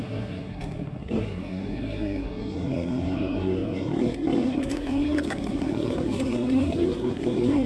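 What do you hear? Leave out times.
Enduro dirt bike engine running steadily at low revs.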